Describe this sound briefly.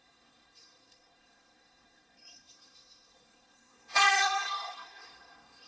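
Horn of the approaching KAIS Kelud inspection train sounding four short single-tone blasts.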